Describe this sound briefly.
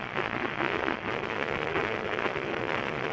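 Wind rushing over the camera microphone of a moving motorcycle, a dense steady noise.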